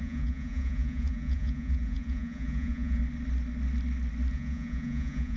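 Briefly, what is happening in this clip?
Mercury EFI outboard motor running at speed as the jon boat travels, a steady heavy low rumble.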